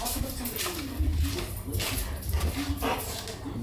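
A pet dog whining and barking, with a few dull low thumps.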